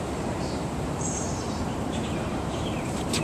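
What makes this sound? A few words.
ambient noise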